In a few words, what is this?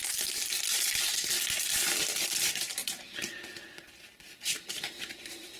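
foil wrapper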